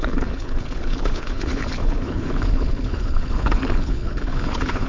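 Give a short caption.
Mountain bike rolling fast down a dirt singletrack: tyres on packed dirt and leaves, with chain and bike parts rattling over bumps and a deep rumble on the mounted camera's microphone. A thin high buzz comes and goes.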